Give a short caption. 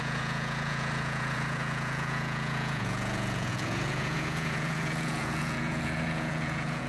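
Greenfield ride-on lawn mower engine running steadily as it mows.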